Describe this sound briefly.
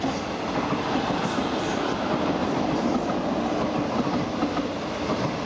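Rodalies electric commuter trains running past.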